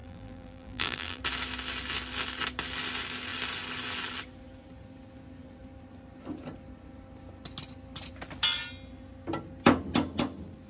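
Flux-core (Innershield) wire-feed welder arc crackling and sputtering for about three and a half seconds as a weld is laid on the steel rock slider. Then come a few scrapes and, near the end, three quick strokes of a wire brush scrubbing the weld bead.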